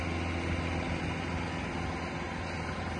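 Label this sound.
skid steer loader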